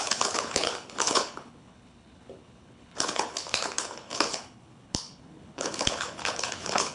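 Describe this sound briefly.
Plastic inner wrapper of a Meiji Kinoko no Yama snack box crinkling in three bursts while chocolate mushroom snacks are taken out of it, with a few sharp clicks among the crinkles.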